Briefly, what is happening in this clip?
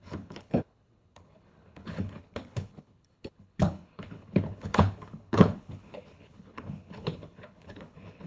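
Hands handling and opening a cardboard box: scattered knocks, taps and scrapes on the cardboard.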